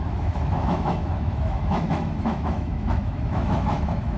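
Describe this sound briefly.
A moving sightseeing train's wheels running on the rails: a loud, steady rumble with irregular clicks and knocks, heard inside the carriage and made louder as the train runs through a tunnel.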